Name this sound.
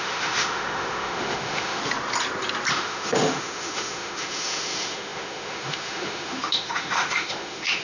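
bathtub tap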